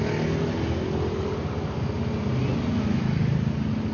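Motorcycle engine running steadily close by, with a low pulsing rumble and slight shifts in pitch as it is throttled.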